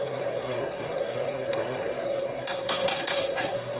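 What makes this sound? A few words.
arc welder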